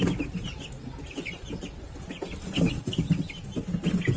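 Young chickens clucking in short, scattered calls, mixed with brief high cheeps.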